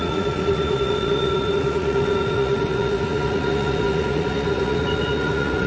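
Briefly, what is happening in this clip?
Helicopter turbine and rotor heard from inside the cabin: a steady whine of several tones that climbs slowly in pitch as the engine spools up on the ground.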